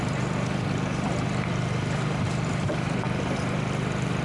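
Steady low hum of a motor running aboard a boat, with a couple of light clicks about three seconds in.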